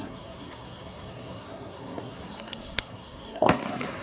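Starting pistol fired once near the end, a sharp crack that starts the race, after a few seconds of steady outdoor background noise; a faint click comes about half a second before it.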